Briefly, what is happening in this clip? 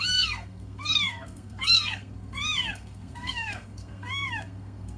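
Newborn kittens mewing.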